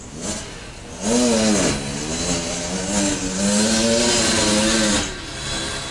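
Yamaha YZ80's small two-stroke single-cylinder engine revving up and easing off out of sight, in a quick rise about a second in, a longer high-revving pull around the middle, and another climb near the end.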